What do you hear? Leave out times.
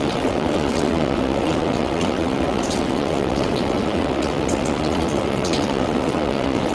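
Steady rain falling, with scattered sharp ticks of drops striking close by.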